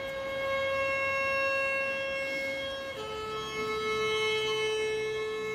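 Solo violin, bowed, holding one long sustained note that steps down to a slightly lower long note about three seconds in.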